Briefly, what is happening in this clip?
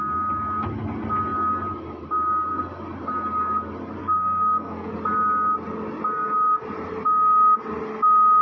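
JCB 455 wheel loader reversing.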